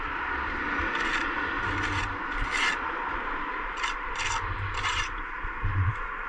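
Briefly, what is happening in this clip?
Bricklayer's steel trowel scraping mortar on clay bricks, in a series of short rasping strokes.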